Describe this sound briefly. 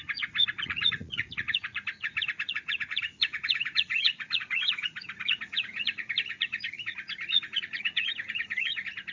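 Several bulbuls calling busily over one another: yellow-vented bulbul, ruby-throated bulbul and black-headed bulbul.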